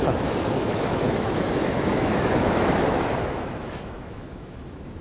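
Breaking surf washing through the shallows close by: a wave's wash swells, then falls away about three seconds in.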